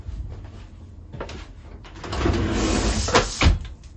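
Plastic bi-fold bathroom door being pushed open along its track: a faint knock, then about a second of rattling slide, ending in two sharp clacks as the panels fold.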